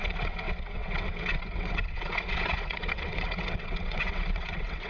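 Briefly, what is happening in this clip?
Downhill mountain bike running fast over a rough dirt trail, heard from low on the fork: a steady rumble of wind and tyre-on-dirt noise with the bike's chatter. Sharp knocks from hits on the trail come through.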